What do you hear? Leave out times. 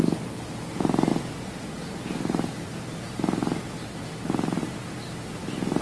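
Flame point Siamese cat purring while it dozes.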